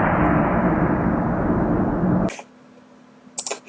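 Soundtrack of a four-times slowed-down slow-motion longsword sparring clip playing through the screen share: a steady rushing noise that starts suddenly and cuts off after about two and a half seconds as the clip ends. A few faint clicks follow near the end.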